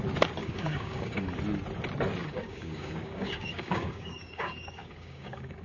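Cabin sound of a Lada Niva crawling over a rocky track: the engine runs low and steady under repeated knocks and rattles as the wheels and body jolt over stones, the sharpest knock less than half a second in.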